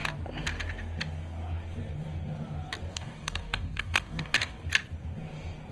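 Lego bricks clicking as small brick-built shotgun shells are handled and slid into a Lego pump-action shotgun model: a dozen or so light, irregular plastic clicks.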